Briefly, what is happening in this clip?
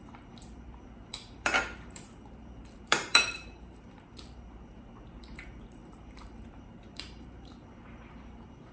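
Cutlery clinking against a dish or food container.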